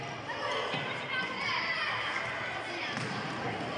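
Echoing din of an indoor youth futsal match in a sports hall: many children's voices shouting and calling over one another, with thuds of the ball being kicked and bouncing on the wooden floor.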